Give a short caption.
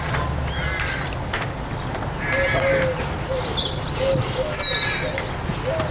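Birds chirping and calling in the background, in scattered short phrases over a low steady outdoor rumble, with a few faint clicks from hands handling parts on the aluminium pergola frame.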